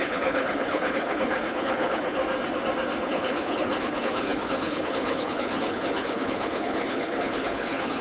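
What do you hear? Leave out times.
Model freight train rolling on metal track: a steady clatter of wheels clicking over the rail joints.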